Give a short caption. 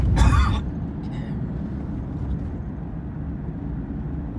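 Road and engine noise inside a moving car's cabin, a steady low rumble.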